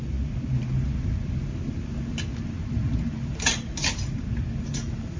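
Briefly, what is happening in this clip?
Clothes hangers clicking against a metal clothing rail as garments are lifted off and hung back.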